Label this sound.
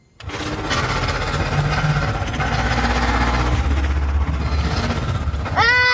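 growl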